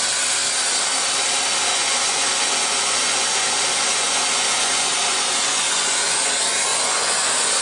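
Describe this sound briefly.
CNC router with a Proxxon rotary-tool spindle and a 3 mm end mill cutting into MDF board: a steady high-pitched spindle whine over the rasping of the cut. Its pitch shifts a few times as the cutter moves along the outline.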